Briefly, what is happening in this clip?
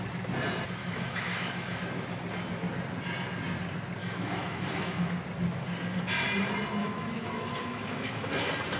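ZP-9B rotary tablet press running.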